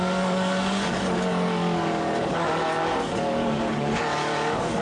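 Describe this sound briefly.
Fiat Coupé Turbo race car's engine driven hard, heard from inside the stripped-out cabin: the revs climb and drop again and again as the driver accelerates, brakes and shifts between the slalom gates.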